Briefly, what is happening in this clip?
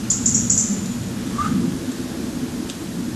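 Birds chirping in woodland, short quick bursts of high chirps coming several times, over a steady low background rumble.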